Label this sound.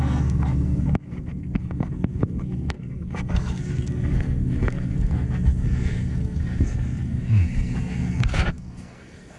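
motor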